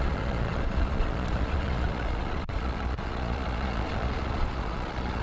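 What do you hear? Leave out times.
Steady low rumble of vehicle noise.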